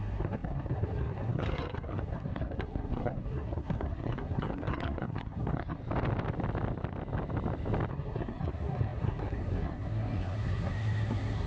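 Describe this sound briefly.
Kymco Xtown 300i maxi scooter's single-cylinder engine running steadily under way, a constant low drone, with wind gusting over the microphone.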